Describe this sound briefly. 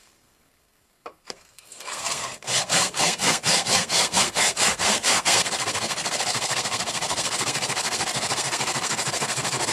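Hand saw cutting through a wooden board, the blade running in a miter guide.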